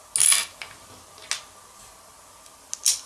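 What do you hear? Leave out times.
Plastic Lego bricks clicking and rubbing as a small brick-built parrot is handled and adjusted.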